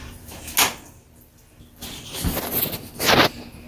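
A quiet room with one sharp click about a second in and a brief louder noise a little after three seconds in.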